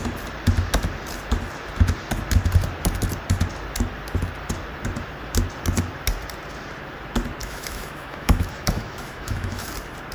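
Typing on a computer keyboard: irregular key clicks in quick runs, thinning out over the last few seconds.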